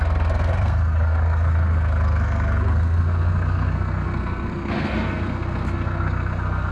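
Tractor diesel engine running steadily with a strong deep hum. A short hiss comes about four and a half seconds in.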